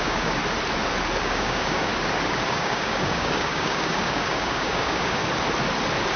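Steady rush of a shallow stream flowing over a stony riffle.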